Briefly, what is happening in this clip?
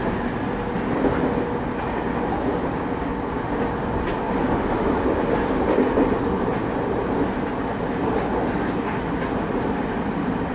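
JR East 209 series 500-subseries electric train running, heard from inside the car: a continuous rumble of wheels on rail with occasional rail-joint clacks and steady motor tones, and the car's air conditioning running.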